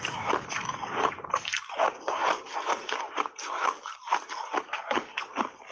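Close-miked crunching and chewing of refrozen ice chunks coated in matcha powder: a rapid, irregular run of sharp crunches, several a second.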